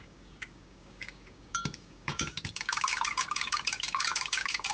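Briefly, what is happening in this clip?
A knife rapidly julienning carrots on a wooden cutting board, a fast run of chops in several bursts.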